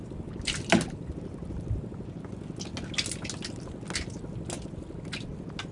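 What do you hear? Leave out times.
Irregular drips, small splashes and light knocks as a multi-hook handline with sardines on its hooks is hauled up into a small wooden boat, over a steady low background noise.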